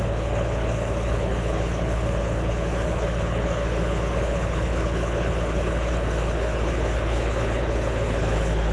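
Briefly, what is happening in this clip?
Bobcat skid-steer loader's diesel engine running steadily under load, its note shifting a few times as the loader lifts and moves.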